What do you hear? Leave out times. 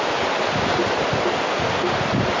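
Steady rush of the Little Firehole River flowing nearby, an even unbroken noise.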